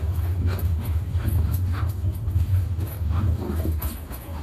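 A small dog's short, faint whines and yips over a steady low hum, with scattered light clicks.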